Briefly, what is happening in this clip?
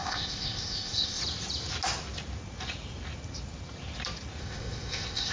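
Scattered sharp clicks and knocks at irregular intervals, about a dozen, a few of them loud.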